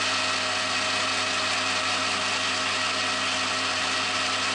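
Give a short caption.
Metal lathe running steadily, its spindle turning an aluminium workpiece as the tool takes a cut. The sound is a continuous mechanical hum with several steady whining tones.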